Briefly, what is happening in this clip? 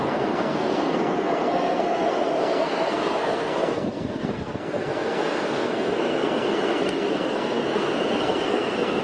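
New York City subway train (R160A-2 cars) running into the station along the platform: a loud, continuous rumble of wheels on the rails.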